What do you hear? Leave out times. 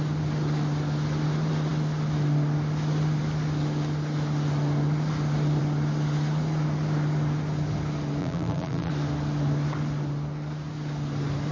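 Jet ski engine running at a steady cruising speed, a constant low drone, over the hiss of water spray from the wake and wind on the microphone.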